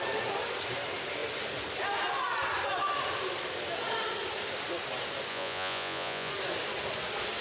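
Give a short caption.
Water splashing and churning as water polo players swim and wrestle for the ball, with voices shouting throughout.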